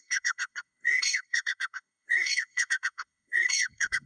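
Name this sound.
francolin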